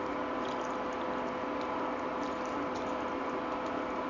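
Sweet soy sauce simmering around cocktail sausages in a stainless saucepan, stirred with a wooden spoon as cornstarch slurry is poured in to thicken it. A steady hum from the induction hob runs underneath.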